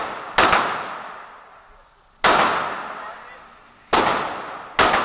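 A 9mm pistol fired four times at uneven intervals, each shot a sharp crack followed by a ringing echo off the indoor range's walls. The tail of a shot fired just before fades out at the start.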